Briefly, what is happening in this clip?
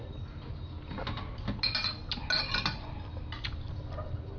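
A metal spoon clinking and scraping against ceramic soup bowls and a plate in sharp, scattered clinks, with a few softer bursts of soup being drunk straight from the bowl.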